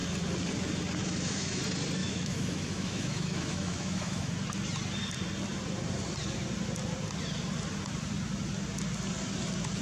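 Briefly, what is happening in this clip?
Steady outdoor background noise with a continuous low hum, like distant engines or road traffic, and a few faint short ticks scattered through it.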